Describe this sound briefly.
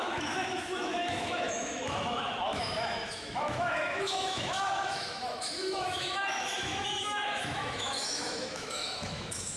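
Basketball bouncing on a hardwood gym court during play, with players' voices calling out and echoing in the large hall.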